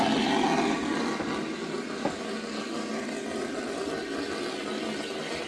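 Metropolitan Railway No. 1 steam tank locomotive moving slowly past close by, a noisy rumble that is loudest in the first second and then dies down to a steady lower background. A single sharp knock comes about two seconds in.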